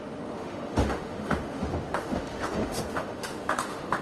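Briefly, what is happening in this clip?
Table tennis rally: the ball clicks sharply off rackets and table.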